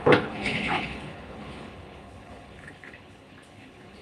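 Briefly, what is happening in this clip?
Metal spoons clinking against each other and the bowl while a soft cheese-and-egg filling is scooped and pushed into a hollowed pepper.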